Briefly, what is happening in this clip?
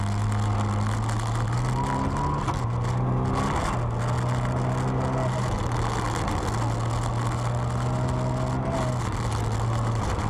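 Rally car engine at speed, heard inside the cockpit, its pitch climbing and dropping again and again as the driver works through the gears, over a steady rush of tyre and road noise.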